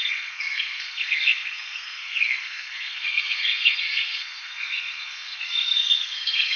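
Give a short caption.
Morning ambience of many small birds chirping and trilling over one another, with short thin high whistled tones among them.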